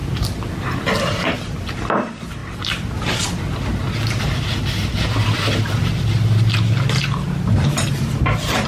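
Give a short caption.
Close-up eating sounds: chopsticks and utensils clinking and scraping against a bowl, with irregular sharp clicks and crunches scattered throughout.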